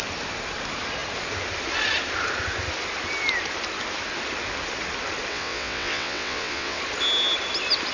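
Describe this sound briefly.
Jungle ambience: a steady even hiss with short chirping calls of small birds scattered through it.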